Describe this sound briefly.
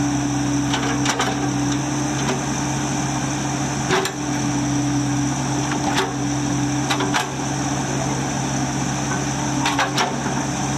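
Bobcat E26 mini excavator's 24.8 hp Kubota diesel running steadily under hydraulic work, with scattered sharp metallic clanks from the bucket and linkage.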